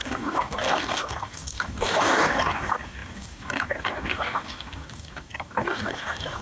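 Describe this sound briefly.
Kayak paddle strokes in calm water.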